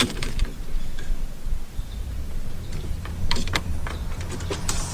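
Scattered clicks and light knocks of fly rods and reels being handled and hooked into an overhead rod strap inside a vehicle, with a low steady hum coming in partway through.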